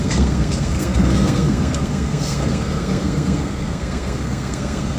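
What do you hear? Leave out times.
Vehicle engine running under load with the body rattling and knocking as it drives over a rough dirt track.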